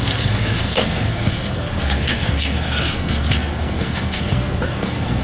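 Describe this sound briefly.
Thick 9-mil black nitrile work gloves being peeled off the hands: a run of light crackles and snaps.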